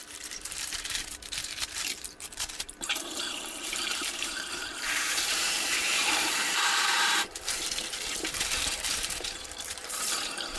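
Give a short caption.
Water splashing and sloshing as a plastic compost bag is washed out in a stainless-steel kitchen sink, with the plastic crinkling as it is handled.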